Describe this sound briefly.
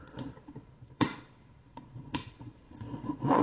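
Hands working the metal struts, lens standard and bellows of a KW Etui folding plate camera as it is pushed to fold shut.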